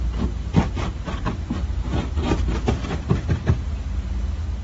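Paintbrush dabbing on a plaster rock face: a quick, irregular run of soft taps that stops about four seconds in, over a low steady hum.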